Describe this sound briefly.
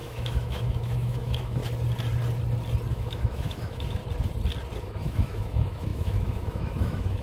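Footsteps of a person walking on an asphalt road, with a low rumble on the microphone from handling and air movement.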